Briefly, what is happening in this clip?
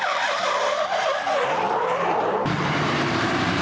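Drift cars sliding sideways with their engines revving up and down and tyres screeching on the asphalt. The sound changes abruptly several times, jumping from one car's run to another.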